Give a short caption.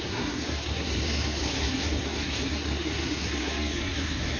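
Steady low mechanical hum with a steady hiss above it.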